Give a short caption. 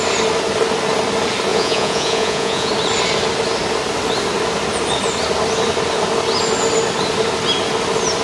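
Outdoor ambience: a steady low hum and background hiss, with frequent short, high chirps of small birds calling.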